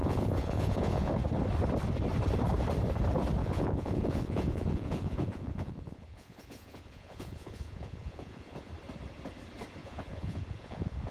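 Trenitalia regional passenger train running over the rails, heard close at the coach window: a loud rumble with rapid clicks from the wheels on the track. About five and a half seconds in it drops suddenly to a much quieter, steadier running noise.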